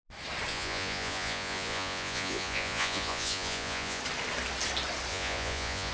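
Steady rain falling, an even hiss with a few faint scattered ticks.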